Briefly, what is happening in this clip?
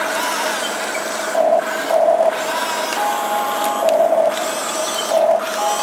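Small electric motors and gearboxes of a radio-controlled toy excavator whining as it drives on its tracks and slews, with a steady tone that swells louder in short bursts as the controls are worked.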